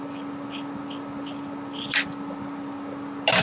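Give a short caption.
Scissors snipping through a small tail of hair: a run of quick light snips.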